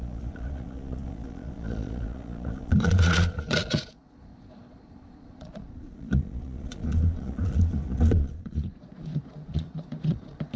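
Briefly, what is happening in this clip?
Screwdriver turning a long screw through a 3D-printed plastic fan adapter into a 92 mm fan's frame: irregular scraping and small clicks.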